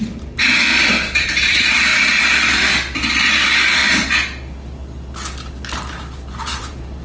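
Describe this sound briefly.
Small toy pumpkin being batted by a Bengal cat, sliding and rolling across a hard floor.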